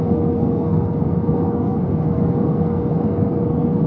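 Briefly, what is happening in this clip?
Cabin noise of an Airbus A320-214 on approach, heard from inside the cabin: a steady rush of airflow and CFM56 engine noise with one constant hum tone running under it.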